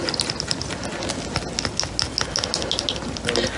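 Wooden stir stick stirring Marabu Easy Marble paint in its small bottle: faint, irregular quick clicks and scrapes of the stick against the bottle.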